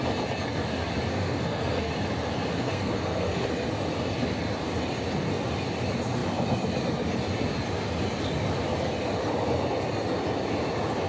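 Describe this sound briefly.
Freight train of boxcars behind a locomotive passing close by.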